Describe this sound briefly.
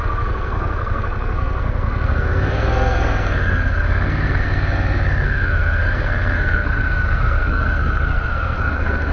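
Harley-Davidson Pan America Special's 1250 cc Revolution Max V-twin running at low road speed as the bike rides off.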